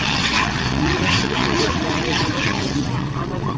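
A pause in the talk, filled with a steady background rush of noise and a faint, distant voice.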